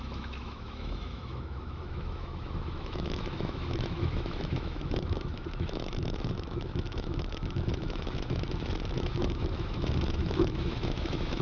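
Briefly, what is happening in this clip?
An off-road 4x4 driving slowly over a rough, wet sandy track, heard from inside the cab: a steady engine hum under a rattling, bumping body.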